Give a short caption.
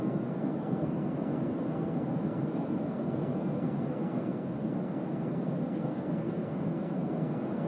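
Cabin noise of an airliner in cruise flight: the engines and the airflow over the fuselage heard from inside the cabin as a steady, low, even rumble that never changes.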